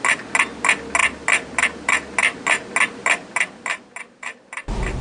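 Clock ticking steadily, about three ticks a second, fading away about three and a half to four and a half seconds in, followed by faint room tone.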